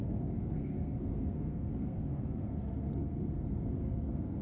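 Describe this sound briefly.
Steady, deep cabin drone of an Airbus A320 in flight, heard from inside the cabin: jet engine noise and rushing airflow, even throughout, with a faint steady hum over it.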